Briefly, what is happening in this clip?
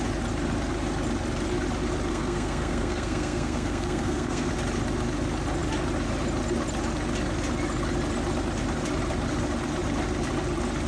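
Water-well boring rig's engine running steadily at an even speed, with no change in pace.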